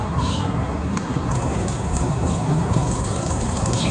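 Outdoor wind rumbling on the microphone over a steady background hiss, with a couple of short, faint high chirps.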